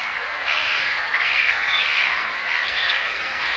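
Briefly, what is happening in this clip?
A noisy gull colony.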